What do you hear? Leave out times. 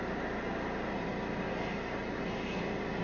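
Propane melting torch running against a crucible of brass, together with a running air compressor: a loud, steady rushing noise with a faint hum under it.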